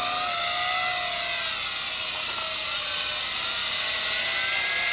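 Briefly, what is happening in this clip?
Tarantula X6 quadcopter's small electric motors and propellers whining in flight, several steady tones that drift slightly up and down in pitch as the throttle changes.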